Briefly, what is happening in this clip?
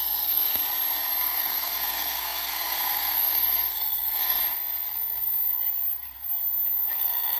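Homebuilt two-transistor 80-meter regenerative receiver playing band noise through its small speaker: a steady hiss with a thin high whistle that wanders in pitch.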